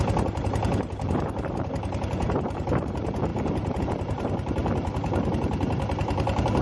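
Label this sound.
boat engine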